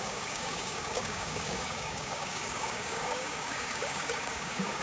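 Fast-flowing muddy stream water rushing steadily against and through a fine-mesh fishing net set in the current.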